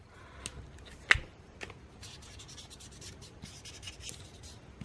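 A drying-out marker scribbling on paper, a faint scratchy rubbing, with a sharp click about a second in, such as a pen being set down or uncapped. The marker barely works anymore.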